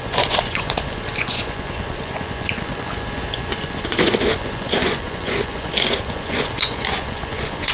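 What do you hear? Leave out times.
Close-miked biting, crunching and chewing of Oh!Gamja crispy potato snack sticks, with scattered sharp crunches.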